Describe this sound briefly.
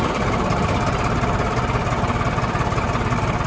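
Farmtrac 60 4x4 tractor's three-cylinder diesel engine running steadily under load while pulling a plough through dry soil.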